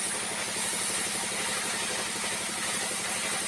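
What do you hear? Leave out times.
Sawmill circular saw bench running steadily while boards are ripped lengthwise on it. A constant machine drone runs throughout, with the cutting noise swelling and easing as each board is pushed through the blade.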